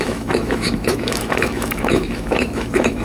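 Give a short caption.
Close-miked eating sounds: a person chewing cheese pizza topped with mashed avocado, with wet smacking and crunching.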